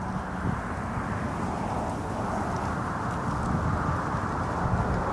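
Wind blowing across the microphone in open desert: a steady rushing rumble.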